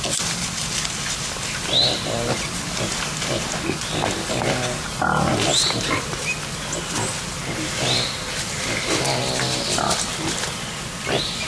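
Feral hogs grunting as they feed, in scattered short calls. A single sharp click about half a second in is the loudest sound.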